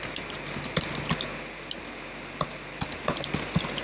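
Typing on a computer keyboard: quiet, irregular keystrokes in two short runs with a brief pause between them.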